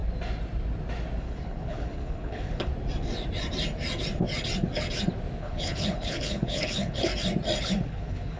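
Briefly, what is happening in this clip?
Hand file rasping over the steel blade of a large forged meat cleaver, shaping its edge.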